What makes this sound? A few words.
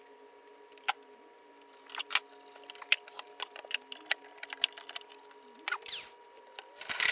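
hole saw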